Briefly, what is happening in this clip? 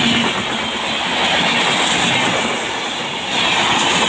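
Express passenger train hauled by a WAP-7 electric locomotive passing at speed. It builds to a loud, steady rush of wheels on rail with rhythmic clickety-clack over the rail joints.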